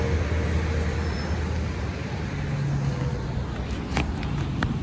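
Road traffic noise, with a vehicle's low engine hum fading away, heard through wind on the microphone. A few sharp clicks near the end.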